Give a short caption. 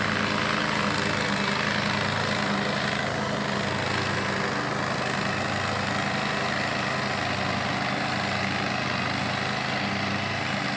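Hustler Super Z zero-turn mower running, its engine and deck cutting tall dry grass.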